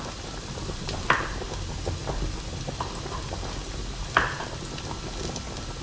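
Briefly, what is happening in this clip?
Knife cutting a fresh tomato on a chopping board, with a few sharp knocks of the blade on the board. Underneath, a low steady sizzle and bubbling from onions sweating in a pan and a pot of spaghetti boiling.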